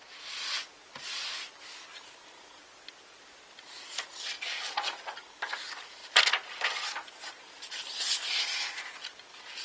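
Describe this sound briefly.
A square sheet of paper being folded in half and creased by hand.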